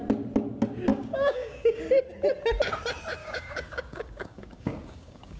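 Several people laughing heartily in quick bursts, the laughter dying down near the end.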